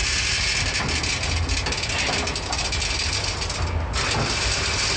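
Green coffee beans poured from a plastic bag into a coffee roaster's stainless steel drum: a dense rattle of many beans clattering on the metal, easing briefly about four seconds in.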